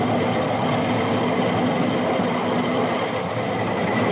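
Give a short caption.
Rail-mounted golf cart running steadily along railway track: a continuous rumble of its wheels on the rails, with a faint high whine over it.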